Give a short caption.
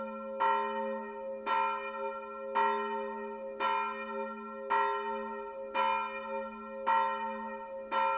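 A single church bell.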